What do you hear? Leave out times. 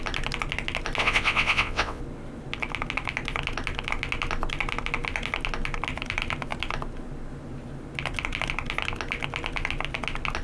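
Fast typing on a Wind Studio Wind X98 mechanical keyboard with JWK Hoshizora linear switches, lubed with Krytox 105/205 mix and filmed.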